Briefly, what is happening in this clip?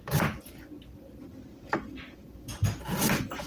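A kitchen knife cutting through a cucumber onto a cutting board: about six separate, irregularly spaced cuts and knocks of the blade on the board.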